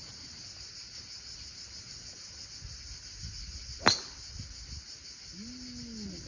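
A golf club striking a ball once, a sharp crack about three and a half seconds in, over a steady high insect chorus. A brief pitched voice sound, rising and falling, comes near the end.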